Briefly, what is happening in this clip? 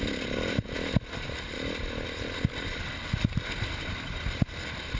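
Enduro motorcycle engine running hard and rising and falling with the throttle while the bike rattles and knocks over a rough dirt track.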